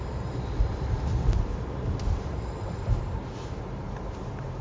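Low, uneven road and engine rumble heard inside a moving car's cabin, with a few brief louder bumps.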